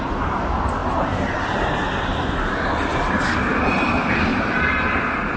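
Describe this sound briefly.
City street traffic: cars and a van driving through an intersection, over a steady low rumble.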